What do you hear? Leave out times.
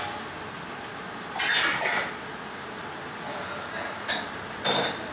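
Stainless steel bowl clinking on a stone floor as a Lhasa Apso puppy noses into it to drink milk: a series of sharp clinks at irregular intervals.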